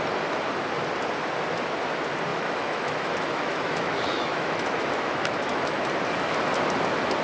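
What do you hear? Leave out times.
Steady wash of surf and wind, an even rushing noise with a few faint light clicks.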